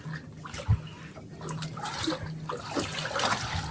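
Seawater lapping and splashing against the side of a small fishing boat, in uneven bursts, with a low knock about a second in.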